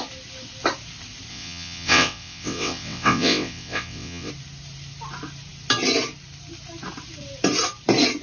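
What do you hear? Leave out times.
Metal ladle scraping and clanking against a steel wok while fish and greens are stir-fried, with a low sizzle underneath. The strokes come irregularly.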